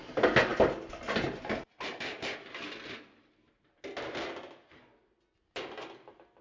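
Sheet-steel car door skin and welded steel door frame being pulled apart and set down on a bench: metal sliding, scraping and clattering in four short bursts with gaps between.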